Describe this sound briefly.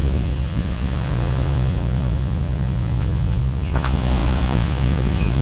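Car being driven: a steady low engine drone and road rumble with wind noise over it, and a few faint clicks.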